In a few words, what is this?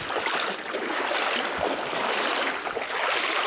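footsteps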